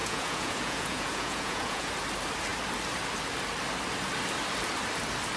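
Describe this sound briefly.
Steady rain: an even hiss of rainfall with scattered drops ticking through it.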